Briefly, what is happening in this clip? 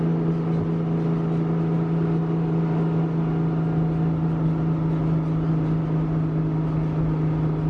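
Straight-piped Detroit Diesel 6V92 two-stroke V6 in a 1966 fire truck, running steadily at highway cruise, heard from inside the cab.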